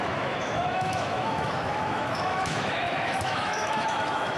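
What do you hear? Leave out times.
Volleyball being played in a large, reverberant sports hall: repeated hits of the ball and players' shouts over a constant crowd hubbub. Short high tones recur throughout.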